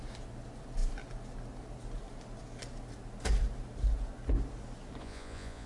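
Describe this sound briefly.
A stack of football trading cards being handled and flipped through by hand: light card-on-card clicks and slides, with a few dull knocks.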